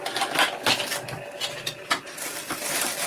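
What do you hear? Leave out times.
Clear plastic packaging tray and plastic bag being handled and pulled apart: scattered clicks and crackles.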